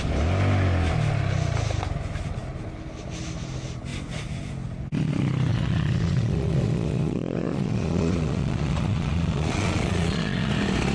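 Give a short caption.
Icebear Champion CT70-style minibike's small single-cylinder four-stroke engine, ridden over a rough dirt trail: revving up and easing off again and again as it runs through the gears, with knocks and rattles from the bike over the bumps.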